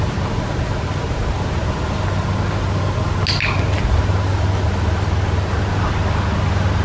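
A dog-training clicker sounds once about three and a half seconds in, as a sharp double click, over a steady low background rumble. It is the marker for the puppy catching up to the handler's left side.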